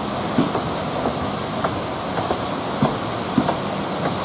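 Narrow-gauge passenger coaches rolling past, their wheels clicking over the rail joints every half second or so over a steady hiss.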